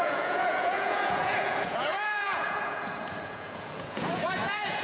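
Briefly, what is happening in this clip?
Basketball game sounds in an echoing gym: a ball bouncing on the hardwood court, short sneaker squeaks, and the voices of players and spectators calling out throughout.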